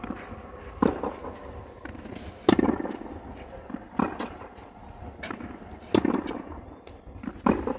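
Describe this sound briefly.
Tennis balls struck back and forth by rackets in a rally on a clay court.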